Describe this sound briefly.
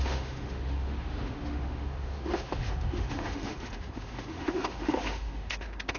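Belongings being rummaged through and pulled out of a pickup truck's rear cab: plastic bags rustling, with scattered clinks, clunks and knocks of objects being handled.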